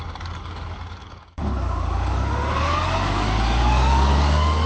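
Engine of a small tracked rice-hauling carrier running low and steady, then after a sudden break about one and a half seconds in, running louder with its pitch rising as it accelerates away loaded with sacks of rice.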